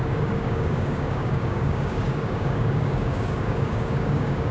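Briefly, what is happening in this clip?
Steady rumble and hiss of a cruise ship under way, its engines and onboard machinery humming with one constant mid-pitched drone.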